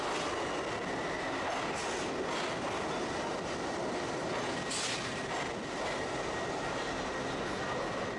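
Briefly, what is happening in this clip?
R188 subway train pulling into an underground station and slowing past the platform: a steady loud rumble of steel wheels on rail.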